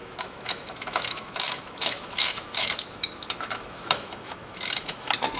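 Hand socket ratchet (Craftsman) clicking in quick runs of back-strokes as a 7/16 bolt is tightened, with a short lull a little past halfway.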